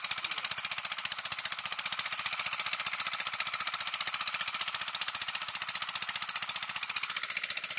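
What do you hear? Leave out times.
Small single-cylinder Greaves engine running steadily with a rapid, even beat while it drives a centrifugal water pump. The rush and splash of the pump's outflow hitting the ground and the pond runs under it.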